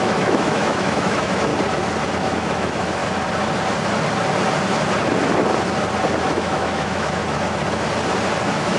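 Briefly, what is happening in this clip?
Steady drone of a ferry under way, heard on deck, with wind buffeting the microphone and water rushing past the hull. The wind swells briefly a few times.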